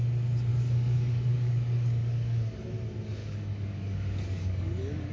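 A vehicle's engine heard from inside the cabin, a steady low drone that drops in pitch and loudness about two and a half seconds in as the revs fall and the vehicle slows.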